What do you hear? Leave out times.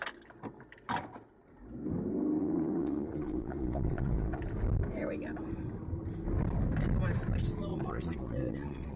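Car heard from inside the cabin: a few sharp knocks and rattles while it rolls slowly across a bridge.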